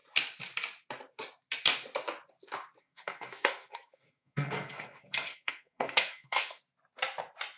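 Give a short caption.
Irregular clicks, taps and crinkling as an Upper Deck The Cup hockey card tin is opened and the pack inside is handled and unwrapped: metal tin, cardboard and wrapper.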